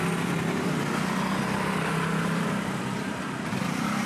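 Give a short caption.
Motor scooters and small motorcycles riding one after another through a narrow lane.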